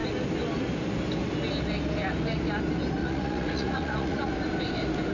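Steady cabin noise of a Boeing 757-300 taxiing, with the engines at idle: a low rumble and a faint whine that drifts slightly in pitch through the middle.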